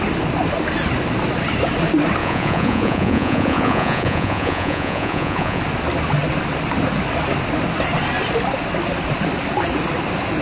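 Shallow stream water running and splashing over rocks around the wheels of an RC rock crawler, with one short sharp knock about two seconds in.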